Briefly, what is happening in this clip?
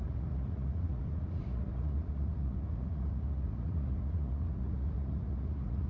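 Steady low rumble of an airliner cabin on final approach.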